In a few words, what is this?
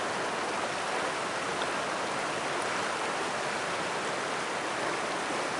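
stream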